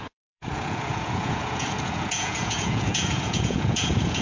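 Diesel engines of railway track-laying gantry machines running steadily, with short higher rasping sounds repeating about once or twice a second. A brief dropout to silence falls just after the start.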